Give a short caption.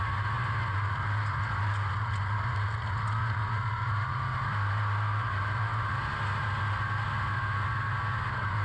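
A 360 sprint car's 360-cubic-inch V8 engine heard from the cockpit in a dirt-track race, running loud and steady with only small rises and dips.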